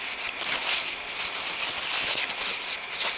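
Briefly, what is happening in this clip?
Paper towel rubbing and crinkling as it wipes thermal grease off a small diode, in irregular scratchy strokes.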